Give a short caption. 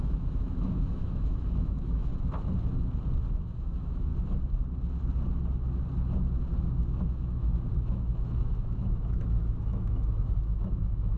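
Inside the cabin of a Volkswagen Polo sedan driving on a rain-soaked road: a steady low engine drone whose note shifts a few times, over a constant rush of tyre and water noise.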